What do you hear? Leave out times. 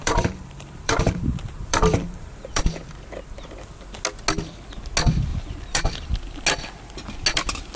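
Firewood being chopped.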